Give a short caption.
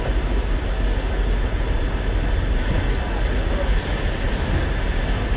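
Passenger train carriage rolling slowly out of a station, heard from inside the car: a steady rumble of wheels on rails with a few scattered clicks and knocks. The low rumble grows louder as the train gathers speed.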